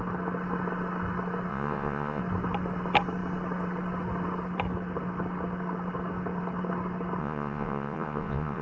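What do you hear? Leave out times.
Steady hum and hiss heard underwater in a garden pond, muffled.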